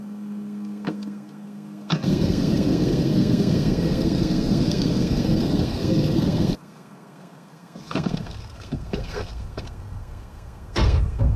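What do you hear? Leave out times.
Salmon and halved Brussels sprouts frying in pans on a Coleman propane camp stove.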